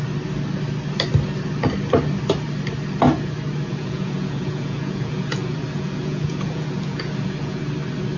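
A few scattered light taps and clicks of a utensil against a ceramic plate while cream is spread on a cake, the sharpest about three seconds in, over a steady low hum.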